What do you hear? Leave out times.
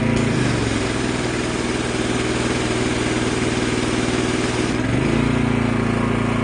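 Gas-engine pressure washer with a triplex plunger pump running under load as the spray gun trigger is squeezed and released several times: the spray hisses in spells and the engine pitch dips each time the load changes. While spraying the pump rattles from cavitation, a sign it is starved of water because the supply tap is not fully open.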